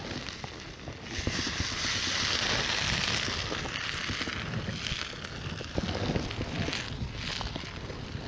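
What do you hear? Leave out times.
Parboiled potatoes and onions sizzling and spitting in a skillet over an open wood fire, with many small crackles.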